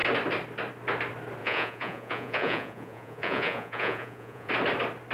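Air hockey puck clacking hard against the players' mallets and the table rails in a fast rally, an irregular run of sharp knocks coming in quick clusters. A steady low hum runs underneath.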